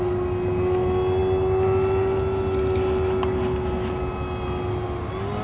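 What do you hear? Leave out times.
Multiplex Mentor RC trainer plane's electric motor and propeller droning steadily in flight.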